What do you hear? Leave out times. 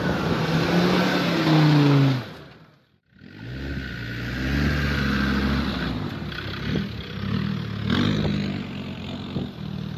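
Land Rover Discovery TD5's five-cylinder turbodiesel engine revving repeatedly under load as the vehicle drives through muddy ruts, its pitch rising and falling with each push of the throttle.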